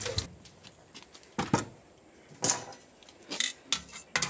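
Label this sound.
tongs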